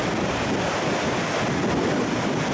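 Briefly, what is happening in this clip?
A tall waterfall thundering close by, with the cascading stream below it, in a steady dense rush of water. Strong gusting wind and spray buffet the microphone throughout.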